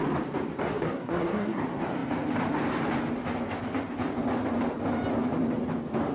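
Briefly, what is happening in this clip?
Scrap front-loading washing machine, hot-wired to run, spinning an unbalanced load of clothes: a steady motor and drum hum with continuous rattling and knocking as the machine shakes and shifts across the floor.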